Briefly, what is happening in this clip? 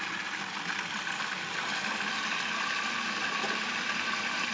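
Cuisinart food processor motor running steadily, puréeing a wet tofu-and-blueberry mixture in its bowl.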